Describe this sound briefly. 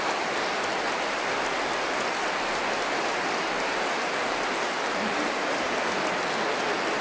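Audience applauding: dense, steady clapping that holds an even level throughout.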